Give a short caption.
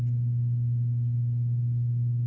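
Airliner engine drone heard inside the cabin in flight.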